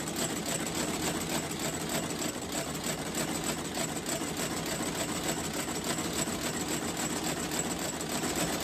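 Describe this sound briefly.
Outsole stitching machine sewing a boot's sole to its welt.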